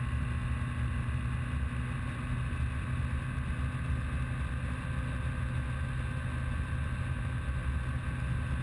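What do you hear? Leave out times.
Vehicle engine running steadily under way.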